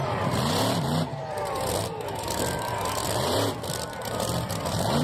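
Monster truck engine revving hard, its pitch climbing and dropping several times in quick succession.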